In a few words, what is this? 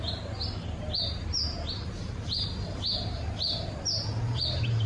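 bird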